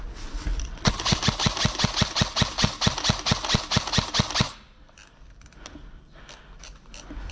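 Airsoft gun firing a rapid, evenly spaced string of about twenty shots, roughly six a second, for about three and a half seconds, then stopping.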